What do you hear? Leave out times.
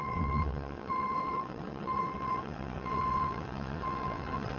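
The Cummins 6.7-litre diesel of a Freightliner box truck running with a steady low hum.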